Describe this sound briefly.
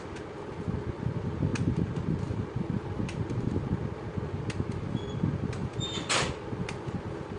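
Small knife slicing rounds off a whole eggplant held in the hand.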